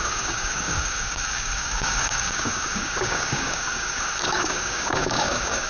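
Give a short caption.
A hooked pike splashing and thrashing irregularly at the water's surface beside an inflatable boat as it is played on a spinning rod, over the steady hiss and whine of a small action camera.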